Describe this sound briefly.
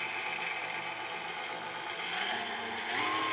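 KitchenAid Artisan stand mixer running steadily.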